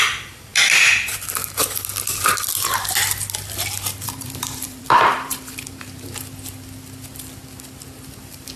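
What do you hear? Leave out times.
Hollow yellow plastic duck-shaped containers being handled and pulled open over a glass baking dish: irregular plastic clicks, knocks and rustles.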